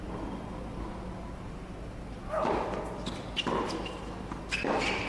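Tennis ball struck with rackets in a doubles rally: a serve about two and a half seconds in, followed by three more sharp hits over the next three seconds.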